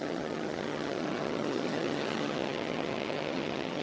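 Surf breaking along a sandy beach, a steady wash of waves, with wind on the microphone.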